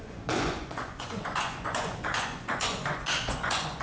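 Table tennis ball striking the bats and the table in a rally: a loud first hit about half a second in, then quick sharp ticks, about four a second.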